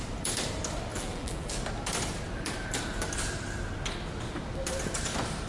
Nancy, France - After the rain